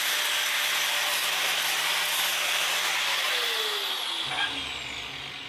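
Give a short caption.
Belt grinder running with a steel power hammer die held against the belt.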